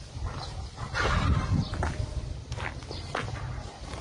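Footsteps on a dirt road over a steady low rumble, with a louder noisy burst a little after a second in and a few sharp clicks near the end.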